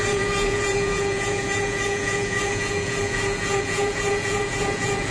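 CNC router spindle running at steady speed while its cutter mills a shoe-sole mould into a metal block: a constant-pitch whine over the gritty noise of the cut.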